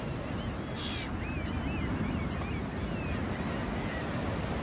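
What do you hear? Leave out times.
Sea waves washing onto a shore.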